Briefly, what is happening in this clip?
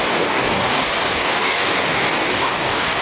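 Small waves breaking and washing up a sandy beach, swelling and ebbing.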